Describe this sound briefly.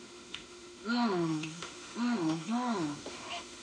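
Salmon and vegetables sizzling in a frying pan while a fork stirs and clicks against it, over a steady low hum.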